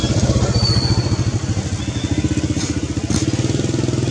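A small engine running steadily nearby, a low, rapid, even pulsing.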